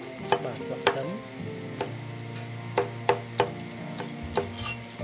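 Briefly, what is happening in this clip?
A large kitchen knife chopping garlic and spring onion on a wooden cutting board.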